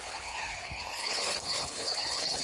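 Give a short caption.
Small electric RC rock crawler working over rock: a faint steady whine from its brushless motor and gears, with scrapes and knocks of tyres and chassis on stone.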